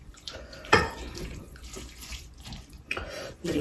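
Black lentil dal poured from a ceramic bowl over rice on a plate, with a sharp knock of crockery about a second in, then wet sounds of fingers mixing the rice and dal.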